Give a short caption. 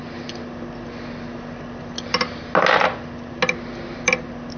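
Light clicks and taps from fly-tying tools being handled at the vise.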